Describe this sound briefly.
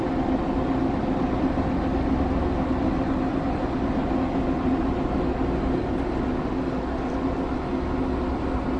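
American Pacemaker engine lathe running, spinning a long finished steel gearbox shaft in its chuck: a steady mechanical hum with several held tones from the drive.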